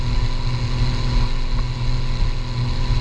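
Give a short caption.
Case International 1455XL tractor's turbocharged six-cylinder diesel running through a straight-pipe exhaust, heard from the cab.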